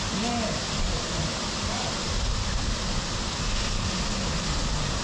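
Steady hiss of outdoor bush ambience, with faint distant voices briefly about half a second and one and a half seconds in.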